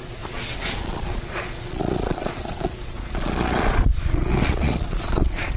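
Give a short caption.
Domestic cat purring, a continuous low rumble that swells and fades in slow cycles as the cat breathes in and out.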